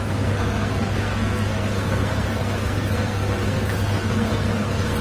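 Breaded chicken strips deep-frying in hot oil in a wok on medium gas: a steady sizzle and bubbling, over a steady low hum.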